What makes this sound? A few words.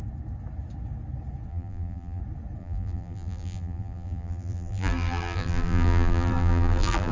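excavator engine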